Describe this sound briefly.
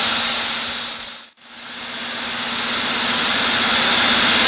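Steady hissing roar of steam escaping from steam locomotives standing in steam in an engine shed.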